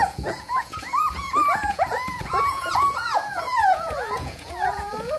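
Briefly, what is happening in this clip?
Four-week-old Rottweiler puppies whining and yelping together, many short high-pitched cries that rise and fall and overlap one another.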